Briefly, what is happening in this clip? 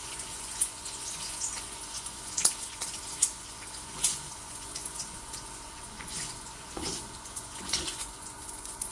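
Thin-cut streaky bacon sizzling and crackling in a non-stick frying pan.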